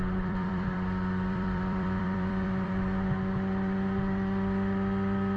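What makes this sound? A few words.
ATV engine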